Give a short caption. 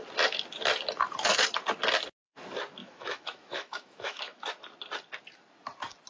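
Siberian chipmunk gnawing and crunching food held in its forepaws.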